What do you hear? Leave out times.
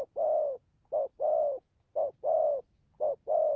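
Spotted dove cooing.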